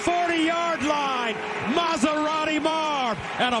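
A man's voice speaking throughout: broadcast play-by-play commentary on a football play.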